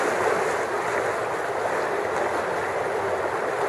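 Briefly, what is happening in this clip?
Feet splashing as two people run into a shallow river, over the steady rush of the flowing water.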